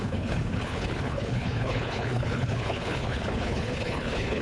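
Freight train cars rolling past at close range: a steady noise of steel wheels running on the rails.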